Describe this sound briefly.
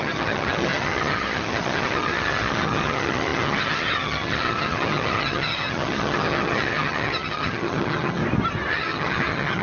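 A dense chorus of many seabirds calling at once, short cries overlapping without a break, over a faint wash of surf.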